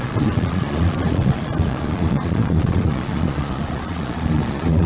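Wind buffeting the microphone, a loud, uneven low rumble, over the noise of vehicles on the street.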